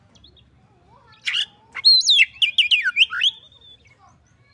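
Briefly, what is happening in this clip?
Oriental magpie-robin (kacer) singing.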